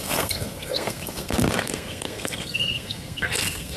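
Small birds chirping faintly in short, high, scattered notes, with a few brief rustling knocks; the loudest knock comes about one and a half seconds in.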